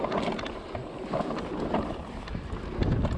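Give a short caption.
Mountain bike riding downhill on a rough dirt singletrack: a constant rumble of tyres on dirt, with many short rattles and knocks from the bike, and wind buffeting the microphone.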